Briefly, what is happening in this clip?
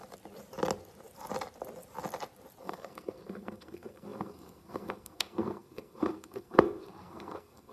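Blocks of white chalk being bitten and chewed close up, some dry and some moistened: a steady run of sharp crunches and snaps with quieter chewing between bites.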